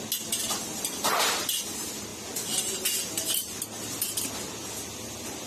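Thin sheet-metal disc clinking and rattling as it is handled and set against the drum's sheet-metal body: a few irregular light metallic clinks, the loudest a short rattle about a second in.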